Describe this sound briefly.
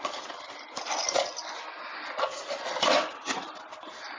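A boxed CPU cooler being handled and unpacked: cardboard and plastic packaging rustling, with irregular sharp knocks and clicks.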